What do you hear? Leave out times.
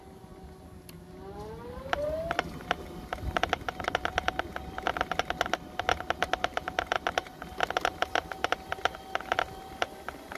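Mobility scooter's drive motor whining as it rides.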